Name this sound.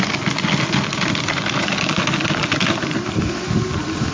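gravel crunching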